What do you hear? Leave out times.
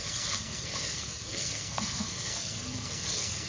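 Outdoor ambience.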